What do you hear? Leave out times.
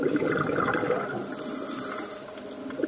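Scuba diver breathing underwater through a regulator.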